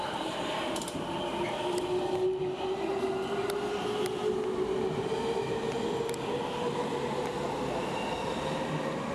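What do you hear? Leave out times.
Electric commuter train pulling out of a station.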